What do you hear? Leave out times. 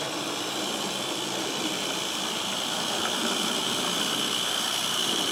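HO-scale model train running on the layout.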